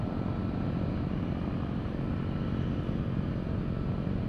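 Mooney M20 single-engine airplane's four-cylinder engine running steadily at low landing power as it flares over the runway, heard as a low drone with a faint steady whine above it.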